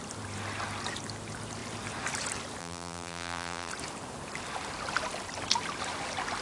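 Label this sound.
lapping waves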